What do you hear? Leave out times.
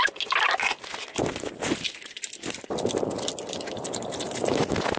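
Alaskan Malamute chewing raw beef ribs: irregular crunching on bone and wet tearing at the meat.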